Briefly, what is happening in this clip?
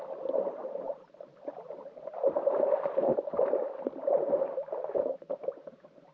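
Water splashing and sloshing around a person's legs as they wade out of shallow lake water onto the shore.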